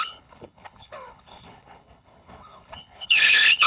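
Squeaker in a Kong squeaky tennis ball being bitten by a Caucasian Shepherd puppy: a short high squeak at the start and a few faint ones, then two long, loud squeaks near the end.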